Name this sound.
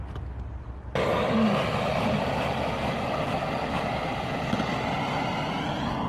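gas torch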